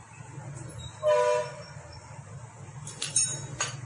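A short, loud horn-like honk of under half a second about a second in, then a few sharp metallic clinks near the end as tools work on the scooter engine, over a steady low hum.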